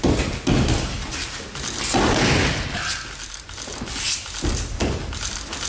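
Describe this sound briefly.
Bodies and bare feet thudding on a mat as aikido throws and breakfalls are taken.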